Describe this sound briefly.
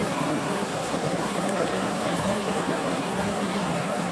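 Steady, even background hiss with a faint low hum that does not change.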